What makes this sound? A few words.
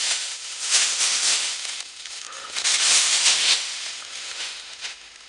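plastic bag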